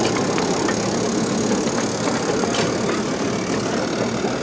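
Freight cars of a 1.5-inch scale live steam train rolling past on 7.5-inch gauge track: a steady rumble of wheels on rail with a few light clicks.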